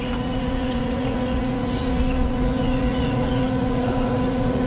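Steady electric hum at one fixed pitch from a Nissan Navara diesel's engine bay with the ignition switched on and the engine not running, from the newly fitted electric EGR valve, over a low rumble. It starts the moment the key goes to on and is the same key-on sound the truck made before the engine died, taken as a hopeful sign the new valve is working.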